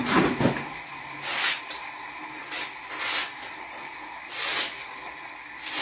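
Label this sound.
knife cutting paper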